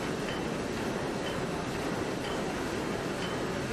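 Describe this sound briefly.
Engine-room din of a Liberty ship's triple-expansion steam engine running at full speed: a loud, steady mechanical clatter and rush.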